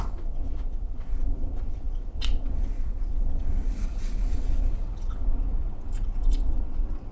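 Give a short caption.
A person chewing a mouthful of meatless burger close to the microphone, with irregular sharp clicks of crunching and mouth sounds scattered through.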